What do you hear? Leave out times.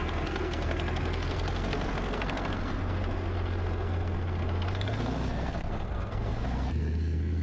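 Leopard 1 main battle tanks' 10-cylinder, 37.4-litre, 830 hp diesel engines running loud as the tanks drive past.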